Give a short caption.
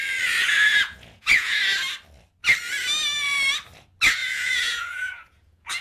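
A dog barking and yelping: a few short yips.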